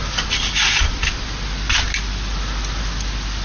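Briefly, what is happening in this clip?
Scattered light clicks and taps of a plastic smart-plug housing and a small precision screwdriver being handled during reassembly.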